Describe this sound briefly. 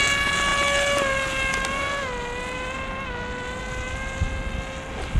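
Small RC foam plane's electric motor and propeller whining steadily as the plane takes off and flies away, fading as it goes.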